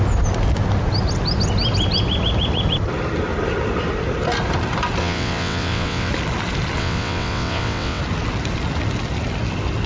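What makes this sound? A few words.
pouring water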